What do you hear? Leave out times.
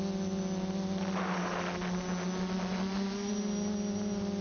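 F330 quadcopter's brushless motors and propellers buzzing steadily in flight, heard from the onboard camera. The pitch shifts slightly.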